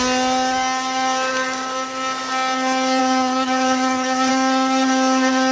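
Small 12-volt handheld in-car vacuum cleaner running, its motor settling to full speed right at the start and then holding a steady, even whirring hum.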